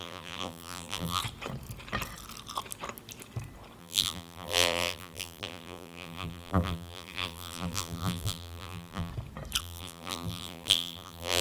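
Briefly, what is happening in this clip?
Close-miked chewing of handfuls of mutton biryani, with many short, irregular crackles and wet mouth clicks.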